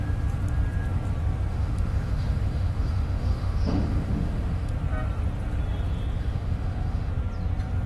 Paseo 21 de Mayo, Valparaíso, Chile - harbour ambience from above
Valparaiso, near elevator at Artilleria, harbor ambience heard from above
(Sony PCM D50, DPA4060)
Región de Valparaíso, Chile, 24 November, 11:05